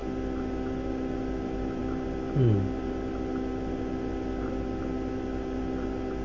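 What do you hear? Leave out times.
Steady electrical hum, several steady tones over a low rumble.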